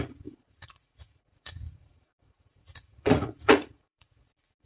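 Cooked curd rice being scooped by hand from a steel pot into a small serving bowl: a few short, soft scraping and knocking sounds, the loudest two close together about three and a half seconds in.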